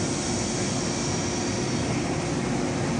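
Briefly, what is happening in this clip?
Forging-shop machinery running loud and steady, a hum under a wide hiss, while a red-hot steel piece is formed in a forging die.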